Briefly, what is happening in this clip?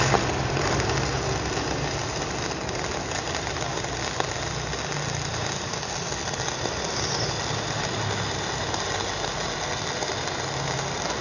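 Two stick-welding arcs burning at once with 3.2 mm electrodes, fed by a Protech MK200 and a Jacpro MMA 325 inverter welder set to maximum welding current.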